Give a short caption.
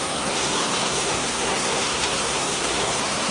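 Steady rain, an even hiss with faint scattered pattering.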